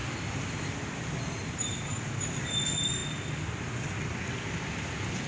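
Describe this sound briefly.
Steady roadside traffic noise, a low rumble of passing vehicles.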